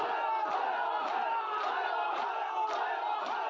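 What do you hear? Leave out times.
A large crowd of Shia mourners chanting together.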